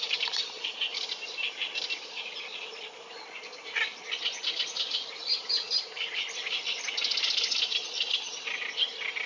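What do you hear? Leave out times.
A chorus of chirping insects and small birds: dense, rapid chirping that swells and fades in waves over a faint steady hum.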